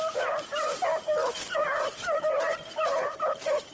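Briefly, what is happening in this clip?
Pack of beagles baying as they run a rabbit, several hounds crying at once.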